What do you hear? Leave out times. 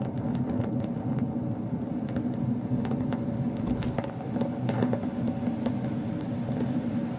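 Alcohol-soaked grapes sizzling and crackling as they burn, with many small irregular pops over a steady low hum.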